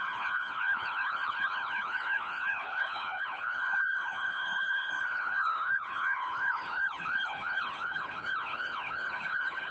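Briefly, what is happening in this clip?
Sirens of many police cars and other emergency vehicles sounding at once, slow wails overlapping with fast yelps.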